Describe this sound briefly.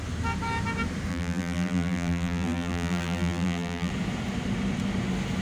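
Steady engine and road rumble inside a moving car's cabin.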